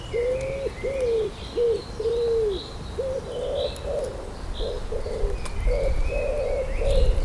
Drzymały, Gorzów Wielkopolski, Polska - Siemiradzkiego park.
Birds in Siemiradzkiego park. The place where recording has been captured used to be the pond with the small waterfall before the second war, now it's a dry part of the park.
23 April 2020, ~15:00